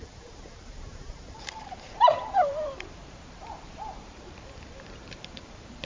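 An animal's call: one loud call with a falling, wavering pitch about two seconds in, followed by a couple of fainter short calls.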